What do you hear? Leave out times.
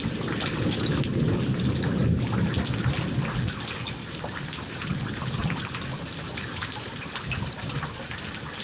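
Steady rain falling.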